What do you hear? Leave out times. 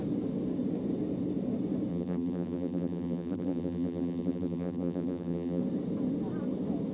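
Steady cabin drone inside an Embraer 195 jet as it taxis.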